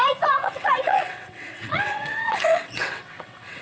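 People talking, words unclear, with one drawn-out high-pitched voice sound about two seconds in.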